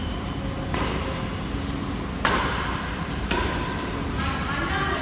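Badminton racquets striking a shuttlecock in a doubles rally: three sharp hits about a second apart, the middle one the loudest, ringing in a large echoing hall.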